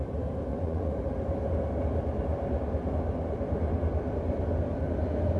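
Inside a BART subway car as the train runs: a steady low rumble, with a faint humming tone that rises slightly near the end.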